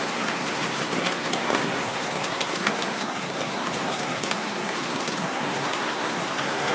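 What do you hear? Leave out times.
Heavy rain pouring down steadily: a dense, even hiss with many scattered sharp drop hits.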